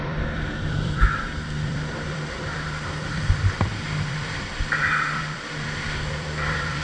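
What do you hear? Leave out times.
Ski chairlift station machinery running with a steady low hum.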